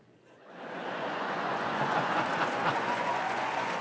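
Studio audience laughing and applauding. It swells in from a brief hush during the first second, then holds steady.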